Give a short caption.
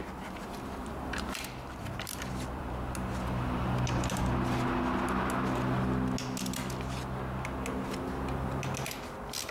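Metal hand tools clicking and clinking as the ignition coil bolts are turned down with a small wrench.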